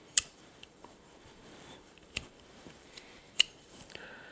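Sharp metal clicks from the fold-out tools of an all-metal multi-purpose pliers-hammer being folded and opened: three distinct clicks, the first and loudest about half a second in, then two more a second or so apart, with a few fainter ticks between.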